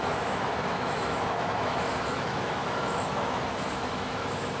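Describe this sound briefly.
Front-loading garbage truck driving away.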